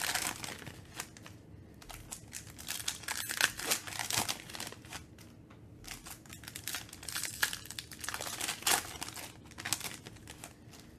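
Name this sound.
card pack wrapper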